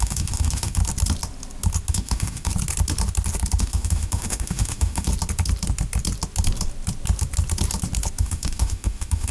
computer keyboard typing
writer, keystroke, key, type, hacking, laptop, business, computer, office, typing, keys, clicking, keyboard